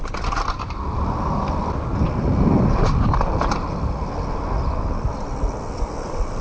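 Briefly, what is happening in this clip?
Wind rushing over an action camera's microphone as a downhill mountain bike rolls over paving, its tyres rumbling, with several sharp knocks and rattles from the bike over bumps.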